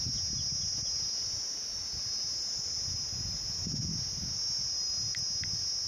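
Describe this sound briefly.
Steady, high-pitched insect chorus droning without a break, with low gusty rumbles coming and going underneath and a few faint ticks.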